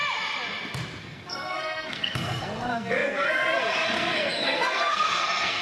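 Volleyball rally in a gymnasium: the ball is struck with a few sharp smacks, and players and spectators call out and shout, with the voices swelling in the second half. There are short high squeaks, and everything echoes in the hall.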